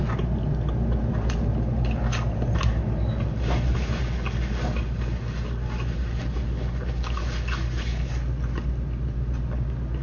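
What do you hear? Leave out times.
Close-miked chewing and lip-smacking of a mouthful of stromboli, with short wet clicks and smacks scattered through.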